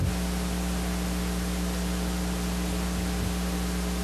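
Steady electrical mains hum with a faint hiss, the idle noise of the microphone and sound system.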